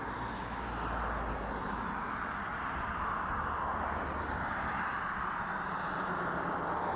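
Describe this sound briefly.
Cars driving past on the road close by: steady tyre and engine noise that swells slightly as vehicles pass, with wind rumbling on the microphone.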